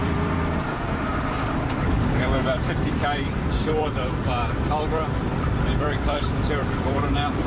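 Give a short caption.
Heavy diesel truck engine running under way, heard inside the cab of a Cat road-train prime mover.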